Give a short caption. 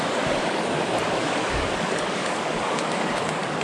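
Small mountain trout stream rushing over rocks, a steady even rush of water, with a few faint light clicks here and there.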